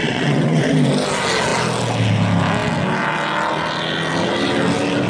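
Vintage race car engines running around the road course, their pitch rising and falling as the cars pass and change speed. The sound cuts off abruptly near the end.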